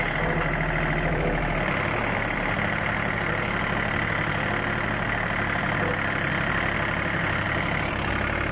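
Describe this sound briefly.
John Deere mini tractor's diesel engine running steadily under load while it pulls a cultivator through a banana field.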